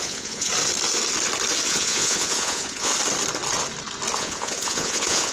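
Clear plastic packaging bag crinkling and rustling as it is handled and worked open. There is one sharp click near the end.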